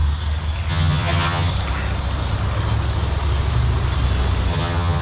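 A steady low rumble on the microphone, with a brief higher hiss about four seconds in.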